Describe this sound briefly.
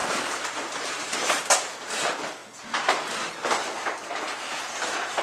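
Irregular scuffs, rustles and soft clicks of people moving about and of a hand-held camera being handled in a small, hard-walled room.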